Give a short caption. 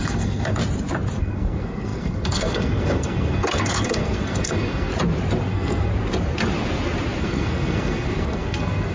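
Scattered light clicks and clinks of car parts being handled by gloved hands, over a steady low hum.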